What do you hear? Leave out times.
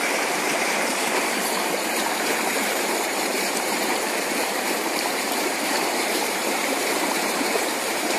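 Steady rushing of a fast-flowing river, an even wash of water noise with no separate splashes.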